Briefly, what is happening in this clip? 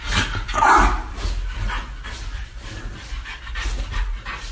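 French bulldog panting rapidly in quick, even breaths.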